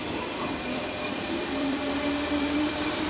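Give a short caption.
Green JR West 201 series electric commuter train pulling away along the platform, its wheels running on the rails.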